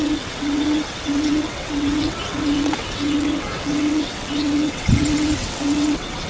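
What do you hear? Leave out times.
Barred buttonquail giving its low booming hoot call.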